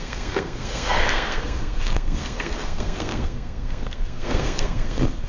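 Hands pressing and rubbing on a patient's upper back during a chiropractic adjustment: soft skin and clothing rustle, a breathy rush about a second in, and a few faint scattered clicks.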